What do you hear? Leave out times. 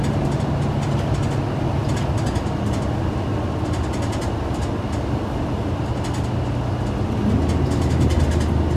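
Hino Blue Ribbon II city bus with automatic transmission, heard from inside the cabin, its diesel engine pulling hard as the bus accelerates.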